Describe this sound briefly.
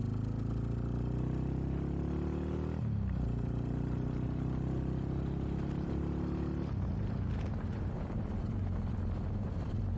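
Small motorcycle engine and exhaust heard from the rider's seat while riding.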